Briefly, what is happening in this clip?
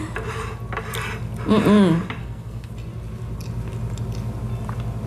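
A person eating cake with a metal spoon.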